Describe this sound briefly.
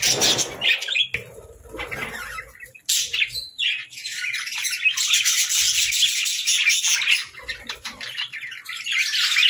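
A flock of budgerigars chattering and chirping: a dense, continuous run of quick high-pitched warbles and squawks that thins out briefly a few times.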